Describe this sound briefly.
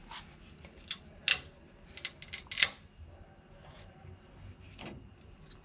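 Small hand saw cutting through a thin wooden board in a quick, even run of strokes, amid scattered clicks and knocks of the wood being handled. Two sharp knocks stand out after the sawing stops.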